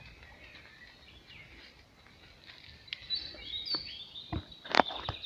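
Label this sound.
birds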